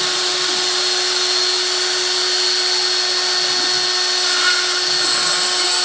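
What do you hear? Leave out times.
Proxxon milling motor on a homemade CNC gantry router spinning steadily with a drill-like whine as its bit cuts into wood.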